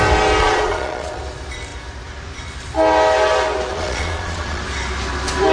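Train horn sounding in long held blasts over the low rumble of a passing train. The horn fades out about half a second in and comes back suddenly about two and a half seconds in, shifting pitch near the end.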